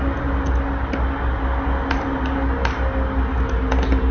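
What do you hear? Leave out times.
Typing on a computer keyboard: scattered key clicks.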